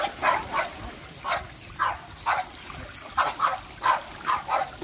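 French bulldog puppy giving about a dozen short barks in quick, uneven succession while being bathed.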